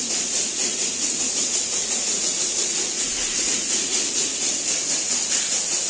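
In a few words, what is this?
water spray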